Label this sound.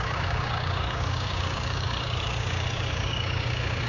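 bulldozer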